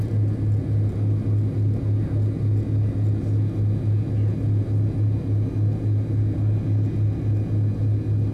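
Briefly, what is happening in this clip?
Delta MD-88's rear-mounted Pratt & Whitney JT8D engines running at idle, heard inside the rear cabin as a loud, steady low drone.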